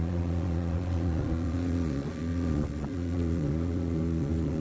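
Tohatsu MFS60 four-stroke outboard running steadily at cruising speed as the boat travels over choppy water, heard from the cockpit, with a couple of short knocks about two and three seconds in.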